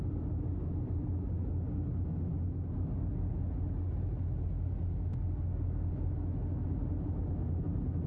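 Steady road noise inside a car cruising on a dry freeway: a constant low tyre rumble and engine drone.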